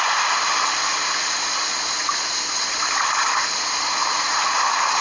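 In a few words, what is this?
sea waves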